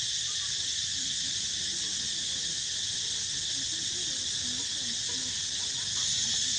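Steady, high-pitched drone of an insect chorus, with faint wavering low calls beneath it.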